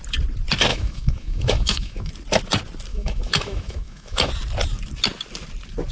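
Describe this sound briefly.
Pick and shovel digging into hard, stony ground.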